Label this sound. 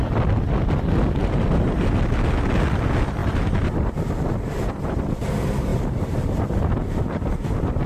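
train wind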